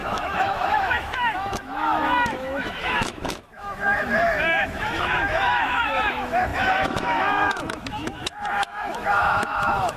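Several voices of rugby players and sideline spectators shouting and calling over one another, with a few sharp clicks.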